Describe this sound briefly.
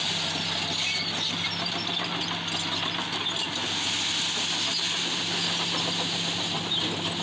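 Dump truck's heavy diesel engine running steadily.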